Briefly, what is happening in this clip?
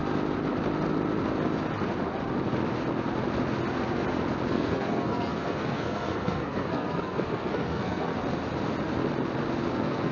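Motorcycle engine accelerating away.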